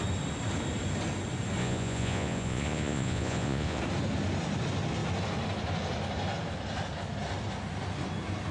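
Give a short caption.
Freight cars of a manifest train rolling past close by, with a loud, steady rumble of wheels on rail. High-pitched wheel squeals come and go.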